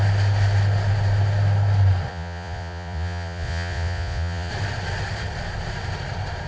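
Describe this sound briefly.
Ford Mustang engine running as the car drives along a street, heard from a hood-mounted action camera in its protective case, with wind noise on the microphone.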